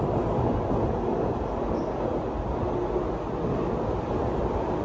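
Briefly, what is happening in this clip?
A London Underground train heard from inside the carriage while it is moving.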